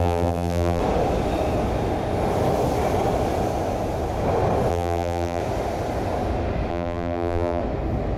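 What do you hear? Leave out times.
TTC T1 subway car running on the rails with a steady low rumble as it slows into a station.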